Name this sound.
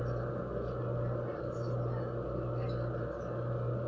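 room tone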